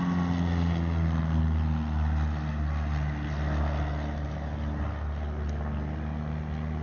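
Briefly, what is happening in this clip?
CAP-4 Paulistinha light aircraft's four-cylinder piston engine and propeller droning as it flies past, the pitch falling each time it passes.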